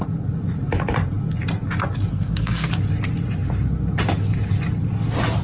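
Clear photopolymer stamp on an acrylic block tapped on an ink pad and pressed onto card stock: a scattering of light clicks and taps.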